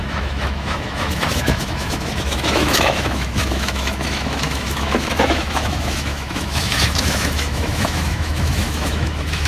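Land Rover Discovery crawling slowly over rocks, its engine a low steady hum under irregular crunching and scraping of tyres on rock and loose stones, with a few sharper cracks along the way.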